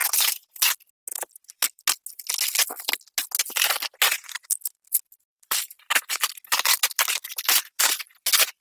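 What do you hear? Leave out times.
Black plastic wrapping and packing tape being cut and pulled off a large cardboard box, the plastic rustling and tearing in irregular bursts.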